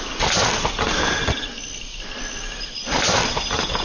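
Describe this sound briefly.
Crickets chirping steadily in a quiet night-time ambience, a high repeating trill.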